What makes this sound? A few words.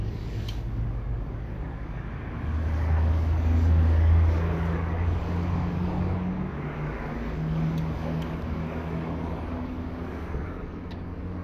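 vehicle engine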